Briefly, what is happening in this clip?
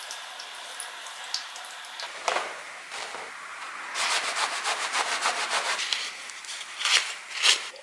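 Tap water running into a stainless steel sink as a small axe head is rinsed under it.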